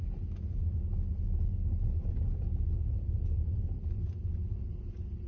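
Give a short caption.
Car driving along a street: a steady low rumble of road and engine noise.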